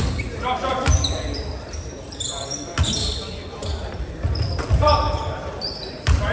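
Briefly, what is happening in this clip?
A basketball being dribbled on a hardwood gym floor, with repeated sharp bounces ringing in the large hall. Voices of players and spectators carry through the gym.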